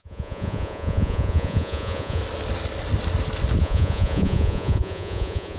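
Wind buffeting a phone's microphone: an uneven low rumble that rises and falls in gusts.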